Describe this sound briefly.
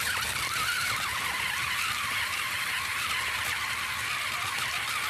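Scale RC rock crawler's electric motor and gear drivetrain whining as it drives, the whine wavering with the throttle.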